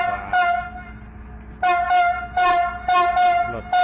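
Passenger train's horn sounding loud short blasts: two quick toots, then after a pause of about a second a rapid run of five or six more.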